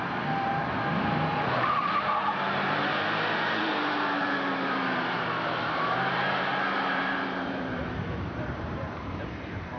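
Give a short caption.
Porsche 911's air-cooled flat-six revving up and down on an autocross run, its pitch climbing and falling again and again with throttle and gear changes, with tyres squealing through the corners.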